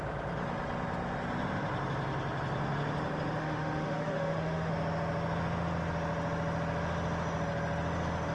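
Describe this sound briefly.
1984 Freightliner cab-over's Cummins diesel engine running as the truck moves slowly, its pitch shifting as the revs change.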